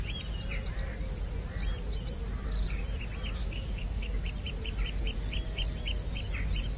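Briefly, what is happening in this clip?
Estuary marsh ambience: a steady low rumble under birds calling.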